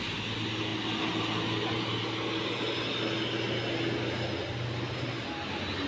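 Heavy diesel trucks driving past close by: a steady engine drone with the hiss of tyres on wet asphalt, the drone fading about five seconds in.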